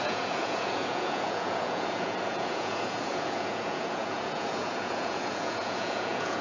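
Steady jet aircraft turbine noise: a constant hiss with a faint steady whine that does not change.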